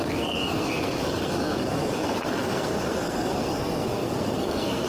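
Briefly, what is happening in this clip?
Wild songbirds singing over a steady outdoor background noise.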